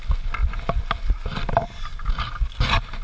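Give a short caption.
Steady low rumble with frequent knocks, scrapes and clicks: handling noise from a body-worn action camera rubbing and bumping as the wearer climbs through suspended rubber tyres.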